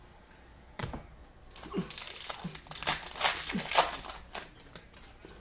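Foil wrapper of a Donruss Optic football card pack crinkling and tearing as it is opened, with a run of sharp crackles in the middle.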